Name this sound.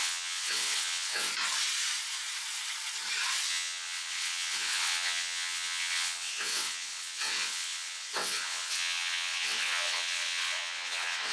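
frying pan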